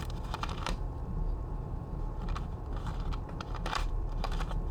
Sound effects > Objects / House appliances
Screwing and unscrewing a lid of an empty soda bottle.